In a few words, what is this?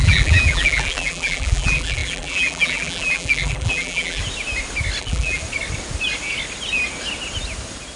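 bird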